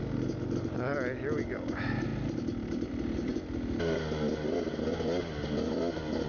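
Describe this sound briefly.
KTM dirt bike.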